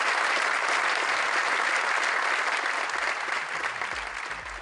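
Audience applauding: dense clapping that fades away near the end.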